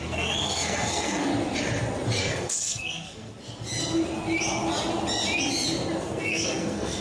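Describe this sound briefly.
African grey parrot vocalizing: a rapid, varied run of short whistles, chirps and clicks.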